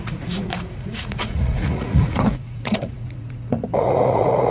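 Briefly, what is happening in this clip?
Clicks and clunks of a car door being opened and a gas pump nozzle being handled.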